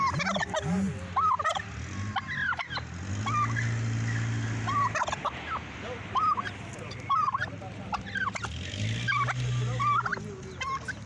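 A domestic turkey tom gobbling over and over in quick, rattling bursts, about eight of them. Twice, around three and a half and eight and a half seconds in, a low steady hum sounds under the calls.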